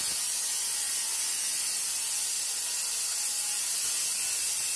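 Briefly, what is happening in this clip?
Electric jigsaw cutting through a hardwood floorboard.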